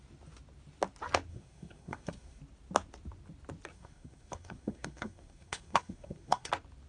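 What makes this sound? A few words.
pop-it toy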